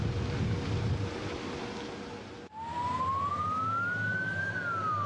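A rushing noise with a faint steady hum, then, after a cut about two and a half seconds in, a fire engine's siren in one slow wail: it rises in pitch for about two seconds and then falls, over a low engine rumble.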